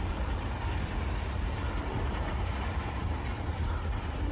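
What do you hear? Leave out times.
A train passing on the main line, its wheels running on the rails in a steady low noise.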